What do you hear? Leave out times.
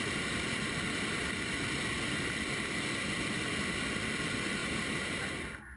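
Hot air balloon's propane burner firing.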